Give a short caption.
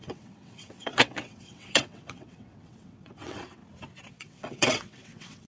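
Pencil scratching along a combination square on a wooden plank, with a few sharp taps and knocks.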